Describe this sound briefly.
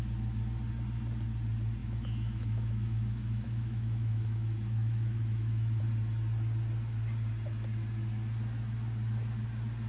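Ford Mustang SVT Cobra R's V8 idling steadily with a deep, even rumble, still warming up shortly after a cold start.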